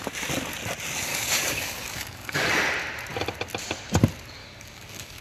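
Foot-operated parking brake being applied after its cable was adjusted: rustling as the foot moves onto the pedal, then a few ratchet clicks and a knock about four seconds in as the pedal goes down.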